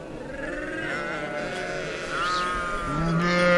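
A flock of sheep bleating, many calls overlapping one another, with one loud, low-pitched bleat near the end.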